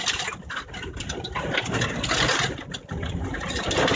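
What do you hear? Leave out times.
Heard from inside the cabin, a 4x4 car's engine runs with a steady low hum while the car drives through a muddy flood stream.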